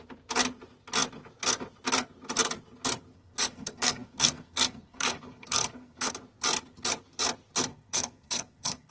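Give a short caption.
Scattered knocks and rubbing as a hand feels for a chassis bolt.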